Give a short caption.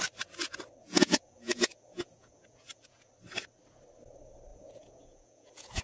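Hands handling small plastic slime containers and bottles: scattered sharp clicks and taps with short crinkly, rustling scrapes.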